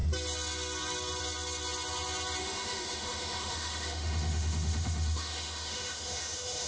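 Diesel freight locomotive's air horn sounding two long blasts for a road grade crossing: the first, about four seconds long, starts about half a second in, and after a short break a second of about two seconds follows. The low rumble of the locomotives' engines runs underneath and comes through more in the gap between blasts.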